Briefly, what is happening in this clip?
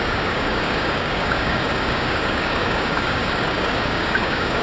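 Small forest creek trickling steadily, with a few faint tiny ticks of water.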